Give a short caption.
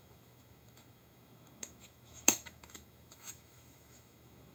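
Stiff gold-edged tarot cards being handled, giving irregular sharp clicks and snaps.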